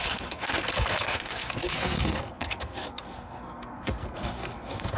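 Brown kraft packing paper crumpling and a cardboard shipping box's flaps rustling as the box is unpacked, with scattered sharp clicks and knocks. It goes quieter about three seconds in.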